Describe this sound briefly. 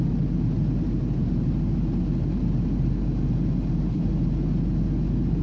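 Steady low cabin noise of a Boeing 737 airliner in descent, jet engines and rushing airflow heard from inside the passenger cabin.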